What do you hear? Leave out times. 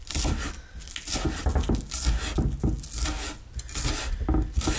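Kitchen knife slicing through spring onion onto a cutting board.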